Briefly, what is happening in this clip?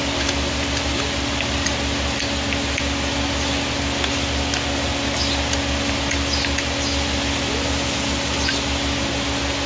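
Farrier working a horse's hoof.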